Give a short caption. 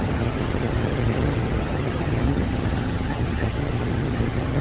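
Steady, loud rush of a fast passenger boat under way, heard on its open rear deck: engine rumble, the churning wake and wind on the microphone blended into one continuous noise.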